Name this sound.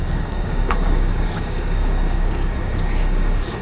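wind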